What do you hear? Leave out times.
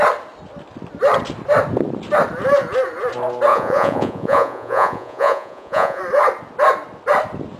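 Dogs barking and yipping, many short barks in quick, overlapping succession.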